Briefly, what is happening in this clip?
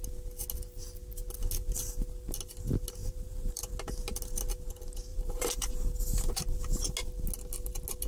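Hands handling and assembling small 3D-printed plastic parts and screws on a plastic control box: irregular clicks, taps and scrapes throughout, over a steady hum.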